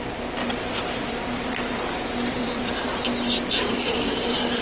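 Razor blade slitting the leathery shells of reticulated python eggs: faint scratching and small clicks, one sharper click about two seconds in and more frequent scratching near the end, over a steady low hum.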